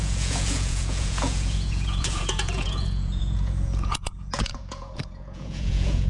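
Thin plastic bag rustling and crinkling as it is handled, over a steady low hum, with a few sharp clicks about four seconds in.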